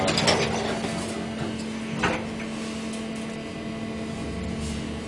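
A steady low hum runs throughout. Over it come rustling and knocks from the camcorder being handled against clothing, mostly near the start and once more about two seconds in.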